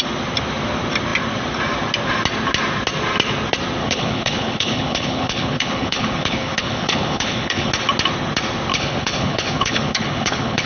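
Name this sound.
hammer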